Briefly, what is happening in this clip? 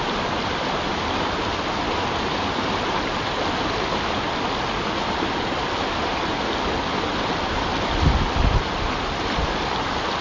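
Steady wind rushing through the trees.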